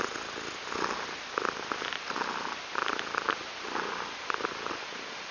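Tabby cat purring softly, close up, the purr swelling and fading in a steady rhythm with its breathing.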